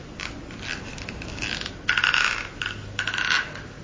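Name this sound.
regulator parts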